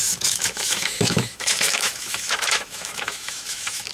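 Sheets of craft paper rustling and sliding as they are picked up and laid down on a table, in several short spells, the loudest a little after a second in.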